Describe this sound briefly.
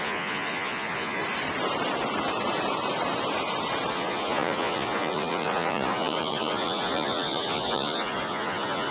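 F/A-18 fighter jet engines running on a carrier flight deck: a steady roar with a faint high whine that slowly rises and falls. The sound changes abruptly a few times.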